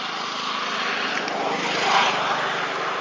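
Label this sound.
motor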